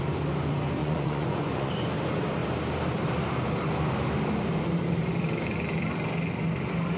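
Steady road-traffic noise, with the low hum of a vehicle engine running close by.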